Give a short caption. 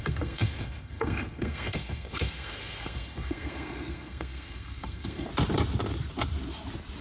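Hard ABS plastic console tray and trim pieces being handled and pressed into place in a car's cabin: irregular knocks, clicks and thunks.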